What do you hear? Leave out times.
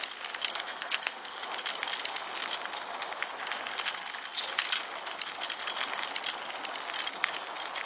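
Carrera e-bike's tyres rolling over a gravel track, a steady crunching dense with small crackles and clicks of grit.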